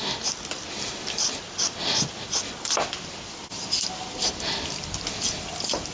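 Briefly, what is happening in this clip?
A knife cutting raw meat off a skinned carcass on a wooden cutting board: quiet wet slicing and tearing with small crackles, and now and then a knock of knife or meat on the board.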